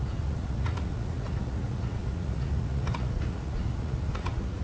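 Computer mouse clicks: three faint pairs of clicks a second or two apart, each a press and release of the button, over a steady low hum.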